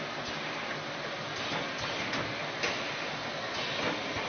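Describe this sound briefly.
INT-20 side seal shrink-wrapping machine running: a steady mechanical clatter of conveyors and sealer, broken by frequent sharp clicks and knocks.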